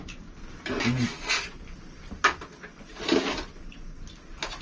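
Knives and forks scraping and clinking against plates as two people cut and eat steak, in short, irregular clinks.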